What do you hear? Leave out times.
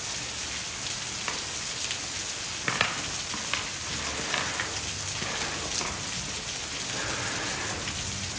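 Steady rain falling, an even hiss throughout, with a few small clicks and taps of plastic pens and stamps being handled.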